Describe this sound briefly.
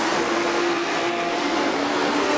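Several super stock dirt-track race cars' engines running together on the oval, a steady, loud drone with slightly wavering pitch.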